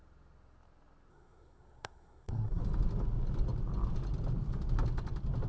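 Car driving on a dirt road, heard from inside the vehicle: a quiet steady hum, a click about two seconds in, then an abrupt jump to loud low rumbling road and wind noise with rattling.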